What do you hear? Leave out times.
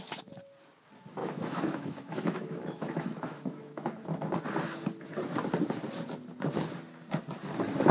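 Cardboard box and packaging being handled and opened.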